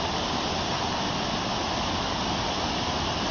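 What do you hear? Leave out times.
Steady rush of running water, with no break in its flow.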